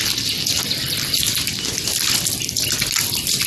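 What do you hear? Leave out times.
Feet squelching through soft, wet mangrove mud.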